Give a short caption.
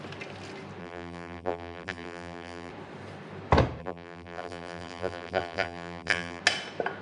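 A wooden spoon scraping and tapping parboiled rice out of a metal saucepan into a frying pan, making scattered clinks and knocks.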